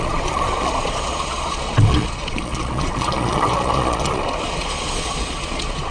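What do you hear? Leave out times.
Underwater ambience as picked up by a diving camera: a steady watery hiss with faint scattered clicks.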